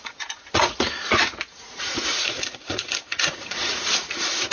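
Hard plastic parts of a desoldering gun's clear solder collection chamber being handled, with two sharp clicks about a second in, followed by softer rattling and rustling.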